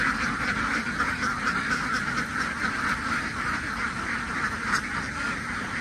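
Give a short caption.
Flock of domestic ducks quacking.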